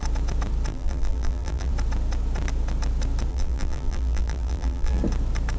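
Railroad grade-crossing warning bell ringing in fast, even strokes, about six a second, over the low steady drone of the car's engine. The low rumble grows louder near the end.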